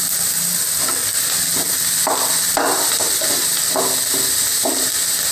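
Vegetables and scrambled egg sizzling as they are stir-fried in a non-stick kadai, with a steady high hiss. A wooden spatula scrapes and knocks against the pan about once a second, the loudest knocks about two and a half seconds in.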